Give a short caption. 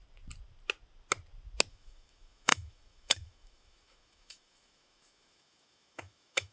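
Sharp wooden knocks as a branch is struck to cut it for firewood.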